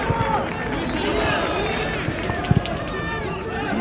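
Footballers shouting and calling to each other on the pitch, the voices carrying in a near-empty stadium, with two sharp ball-kick thuds about two-thirds of the way through.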